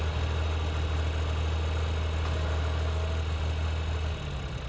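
John Deere 1520 tractor engine idling with a steady low drone, which turns rougher and less even about four seconds in.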